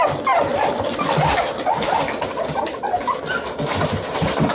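Several pug puppies whimpering in short high squeaks, most of them in the first second or so, over the scratching and rustling of small paws on newspaper and plastic.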